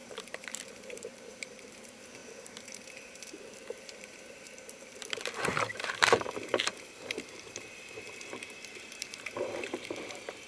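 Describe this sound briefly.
Water heard through an underwater camera: a steady muffled hiss with bursts of bubbling and splashing.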